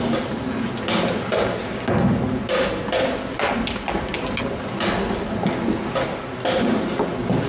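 Chess pieces clacking down on a wooden board and chess clock buttons being pressed in quick, irregular succession, as in fast blitz play. The loudest knock comes a little under two and a half seconds in.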